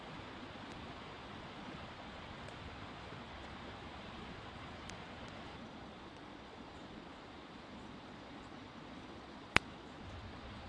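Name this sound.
campfire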